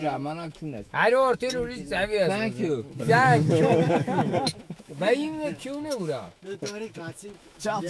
Erablur, Arménie - Farmers and the terrible Samo
A violent storm went on us. We saw a 4x4 car driving, the owner was searching us. In aim to protect us from the rain, he placed us in a small caravan, inside we were 11 persons ! It was so small that my feet were on another person. As Armenia is like this, these farmers shared with us vodka, cheese, tomatoes, cognac and coffee. This is the recording of the time we spent with them. The terrible farmer called Samo is speaking so loud ! It's a very friendly guy.
Armenia